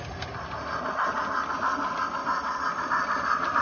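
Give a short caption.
00 gauge model trains running on the track: a steady whine with rumble and small clicks of wheels over the rail joints.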